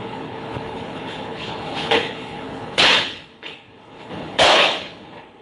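Metal baking tray of piped macaron shells rapped hard against the worktable three times, about a second and a half apart, after a lighter knock; each bang rings briefly. It is the usual step for knocking air bubbles out of the shells before they rest and bake. A steady hum of kitchen equipment runs underneath.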